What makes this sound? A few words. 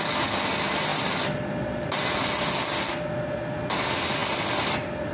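welding arc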